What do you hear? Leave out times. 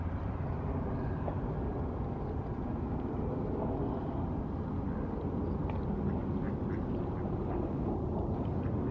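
Ducks quacking over a steady low rumble of wind and water.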